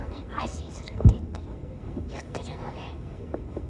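A young woman whispering softly close to the microphone, with one short low thump about a second in.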